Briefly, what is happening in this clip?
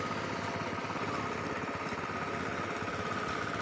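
A small engine running steadily: a continuous drone with a fast, even pulse that doesn't change.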